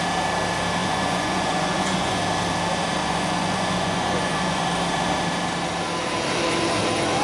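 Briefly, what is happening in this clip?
Steady mechanical drone of fairground machinery, with a constant low hum and a faint high whine over a broad rushing noise.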